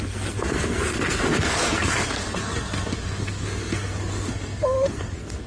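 Rustling of a pillow and bedding being handled, loudest about one and a half seconds in, with a few light clicks. Near the end a small dog gives one brief falling whine, begging for food.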